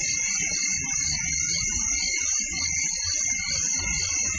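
Steady high-pitched chirring, pulsing a few times a second, over a faint low rumble.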